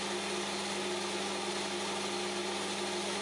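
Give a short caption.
Metal lathe running at a steady speed: an even motor-and-spindle hum with no change in pitch, while turning the puller plate down towards about 96.5 mm diameter.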